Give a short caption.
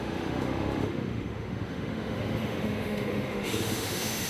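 Yamaha Jupiter Z's single-cylinder four-stroke engine revving in repeated blips through its hollowed-out muffler, a deep bassy exhaust.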